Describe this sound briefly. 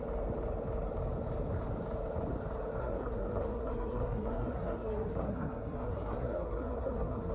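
TEM2 shunting locomotive's diesel engine running steadily under load, its generator feeding a water rheostat at about 170 kW during running-in after a major overhaul.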